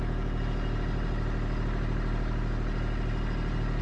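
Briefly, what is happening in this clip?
Kubota LX2610 compact tractor's three-cylinder diesel engine running steadily while the front loader is worked.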